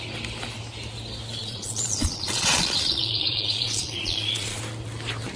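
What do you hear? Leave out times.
Small birds singing and chirping, over bursts of rustling and scraping as dry pine needles and forest litter are raked up by gloved hands.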